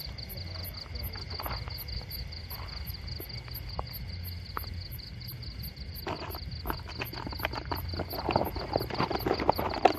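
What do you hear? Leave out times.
Night insects calling.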